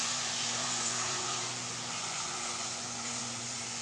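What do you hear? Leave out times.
ATR 72 twin-turboprop at takeoff power on its takeoff roll: a steady propeller drone with a low hum over a broad hiss, slowly fading as it moves away.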